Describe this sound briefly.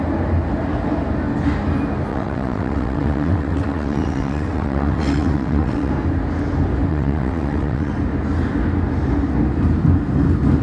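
Inside a Metro-Cammell M-Train electric multiple unit pulling away and running: a continuous rumble of wheels and traction equipment that grows a little louder.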